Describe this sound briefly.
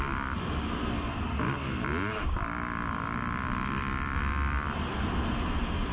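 Motocross dirt bike engine being ridden hard around a track, its pitch climbing and dropping over and over with throttle and gear changes.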